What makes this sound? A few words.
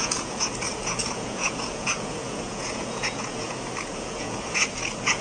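scissors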